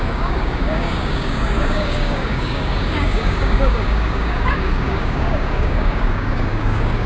Fuxing Road, Shanghai - walking on the Road
Walking on the street, Traffic Sound, Binaural recording, Zoom H6+ Soundman OKM II